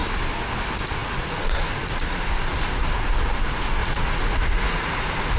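Computer mouse clicks: three quick pairs of sharp clicks, about a second apart and then two seconds apart.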